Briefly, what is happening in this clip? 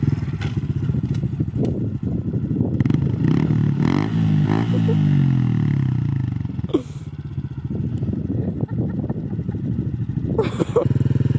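Honda CRF110F pit bike's small single-cylinder four-stroke engine running as it is ridden, its note shifting up and down with the throttle.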